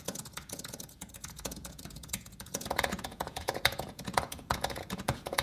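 Typing on a 2015 Apple Magic Keyboard's scissor-switch keys: a quick, quiet stream of key clicks, a little louder in the second half.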